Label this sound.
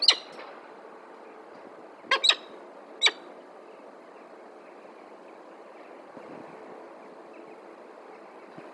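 peregrine falcon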